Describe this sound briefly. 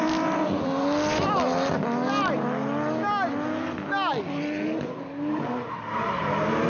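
Drift cars sliding with their engines revving hard, the pitch repeatedly climbing and dropping, over squealing tyres.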